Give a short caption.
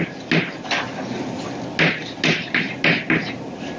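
Chalk writing on a blackboard: quick runs of short taps and scratches as each letter is struck.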